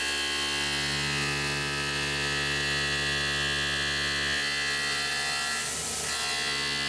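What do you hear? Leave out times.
Tormach CNC mill cutting a circular pocket into an aluminum plate with an end mill: a steady machining hum made of many held tones.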